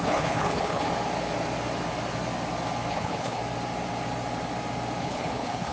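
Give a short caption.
Rheem RANL049JAZ 4-ton, 13 SEER air-conditioning condensing unit running steadily: an even rush of air over a steady low hum. Nice and quiet, freshly charged with R-410A at 10 degrees subcooling.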